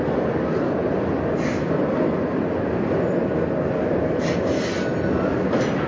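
Freight train's autorack cars rolling past close by: a loud, steady rumble of steel wheels on rails, with a few brief higher-pitched hissing sounds from the running gear.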